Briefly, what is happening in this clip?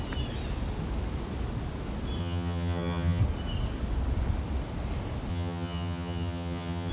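Steady hiss of rain falling, with short high bird chirps in a few small groups.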